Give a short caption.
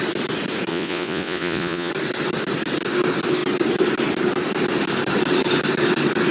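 Steady outdoor background noise.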